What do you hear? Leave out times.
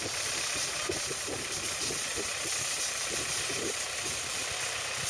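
Tractor engine running steadily at low revs while driving a tractor-mounted boom spray pump, a continuous mechanical noise with a rough, uneven grain.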